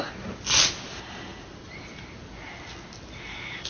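A short, sharp sniff about a second in, then quiet handling of a baseball cap's plastic snap strap, with small clicks near the end.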